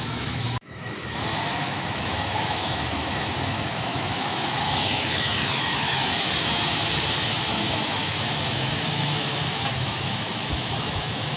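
Small white toy quadcopter drone's propellers buzzing steadily. The sound cuts out briefly about half a second in.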